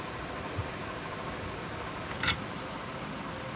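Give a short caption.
Scallops in their shells sizzling steadily on a wire grill over charcoal, with a few faint pops.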